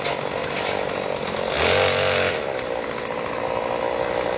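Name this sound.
chainsaw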